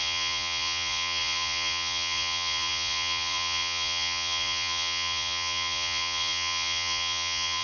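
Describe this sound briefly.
Brake lathe turning a new Zimmermann brake disc, its cutting tools skimming both faces to take out runout.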